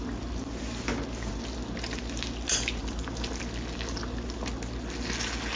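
A metal fork prodding a pot roast in a slow cooker's ceramic crock: soft wet squishing and small clicks, with one sharp clink about two and a half seconds in, over a low steady hum.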